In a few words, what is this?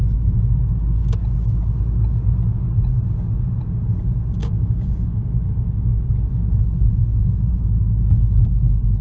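car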